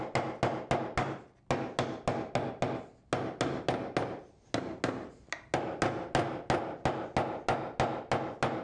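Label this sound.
mallet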